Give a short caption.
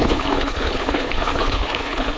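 Mountain bike rolling over a dirt trail: tyres crunching on the ground and the bike rattling and clicking over bumps, with wind buffeting the microphone.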